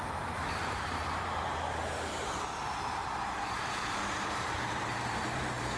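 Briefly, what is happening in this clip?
Heavy road traffic driving past close by: trucks and vans with their diesel engine hum and tyre noise rising and fading as each passes.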